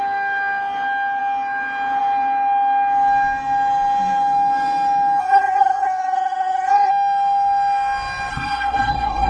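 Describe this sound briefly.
Federal Signal 2001-130 rotating outdoor warning siren sounding its steady Alert tone, one held pitch with overtones.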